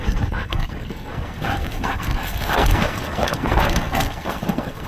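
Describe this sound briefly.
A dog panting right at a camera strapped to its harness, with scattered clicks and scuffs as it moves over gravel and rock.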